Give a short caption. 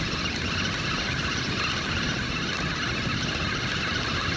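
Steady outdoor wind and water noise, even throughout, with no separate clicks or knocks.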